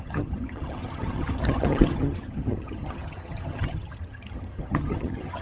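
Wind buffeting the microphone and water lapping against a small fishing boat's hull, with scattered light knocks and clicks.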